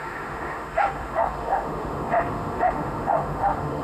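A distant dog barking: about seven short, faint barks in quick pairs and threes from about a second in.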